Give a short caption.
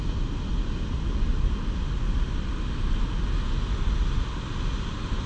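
Surf breaking and washing over the beach.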